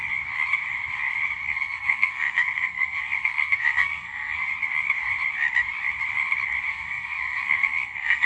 Many Frogs at Night in Marsh
Frogs. So many frogs around sundown on a forest trail in Vancouver, Canada. Got in real close to record this with my phone. Slap a bunch of reverb on this clip and you've got some nice nighttime ambience for a film.
You can use the sound regardless, but I would love to see what people use it for. Thanks, and happy mixing!
nature, nature-ambience, marsh, morning, ambient, water, swamp, field-recording, forest, sundown, late, toads, frogs, twilight, ambiance, night, sunset, early